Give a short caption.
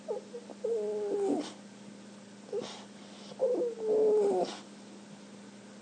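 Bulldog puppy whining in two bouts, each a short whimper or two running into a longer wavering whine. He is unhappy after being neutered.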